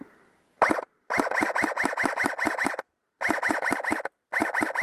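Airsoft rifle firing in quick strings of shots, about six or seven a second, starting about half a second in: one short pair, then three longer strings with brief pauses between them.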